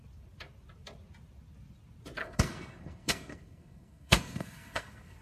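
A burning van giving off sharp pops and bangs over a low, steady rumble. The two loudest bangs, about three and nearly four and a half seconds in, each leave a short echoing tail.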